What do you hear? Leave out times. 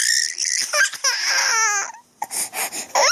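Young Bernese Mountain Dog whining and yelping in high, wavering cries.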